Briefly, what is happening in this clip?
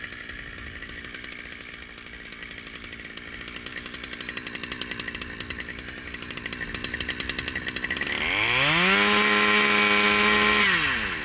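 Stihl top-handle two-stroke chainsaw idling and revved to full throttle.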